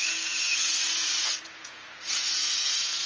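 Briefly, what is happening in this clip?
Electric motor and gears of a radio-controlled plow truck whining in long stretches.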